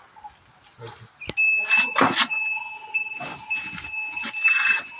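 A young calf's bleating call and the small bell on a calf's neck ringing steadily, starting about one and a half seconds in after a near-silent start.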